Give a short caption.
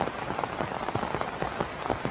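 Steady heavy rain falling, a constant hiss dense with sharp raindrop ticks.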